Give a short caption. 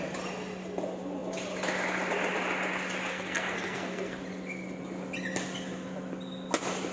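Badminton rackets striking a shuttlecock in sharp, irregular hits, with voices chattering throughout and a steady low hum.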